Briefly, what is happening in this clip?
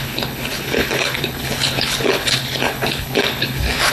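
A person biting and chewing tortilla chips loaded with burrito-bowl food.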